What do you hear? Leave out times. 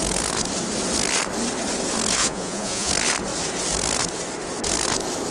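Hand saw cutting through a wooden log.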